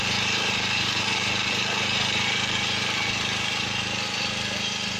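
Honda EG1000 portable generator's engine running steadily on LPG through a converter kit, its petrol tap shut off, while it powers a load of electric lamps.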